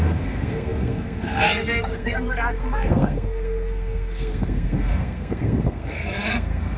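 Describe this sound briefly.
A Mercedes-Benz 1218 truck's diesel engine running on the road, heard from inside the cab with tyre and road noise. Its low tone steps up and down in pitch several times as the engine speed changes.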